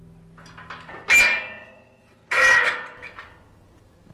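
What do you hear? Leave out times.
Metal field gate being unlatched, swung and shut.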